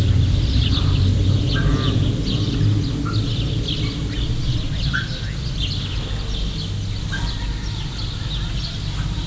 eschweiler, duerfstroos, traffic
On the main street. Two motorbikes and a car passing by on a summer sunday afternoon.
Eschweiler, Duerrefstrooss, Verkehr
Auf der Hauptstraße. Zwei Motorräder und ein Auto fahren vorbei an einem Sonntagnachmittag im Sommer.
Eschweiler, Duerrefstrooss, trafic
Sur la rue principale. Deux motos et une voiture qui passent, un dimanche après-midi en été.
Project - Klangraum Our - topographic field recordings, sound objects and social ambiences
Eschweiler, Luxembourg